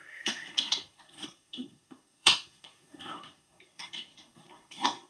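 Light metallic clicks and taps as the chrome parts of a Sloan Royal flushometer valve are handled and fitted back together by hand, with one sharper click about two seconds in.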